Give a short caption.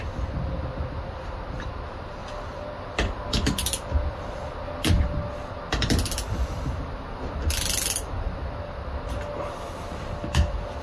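Socket ratchet wrench clicking in short runs, with scattered sharp clicks, as cylinder head bolts on an outboard power head are tightened.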